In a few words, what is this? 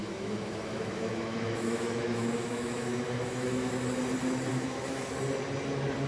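electric train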